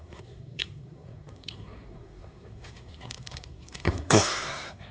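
Light crinkling and small clicks of a handmade cardboard ship model being moved by hand, then a sharp knock about four seconds in and a loud scraping rush that fades within a second.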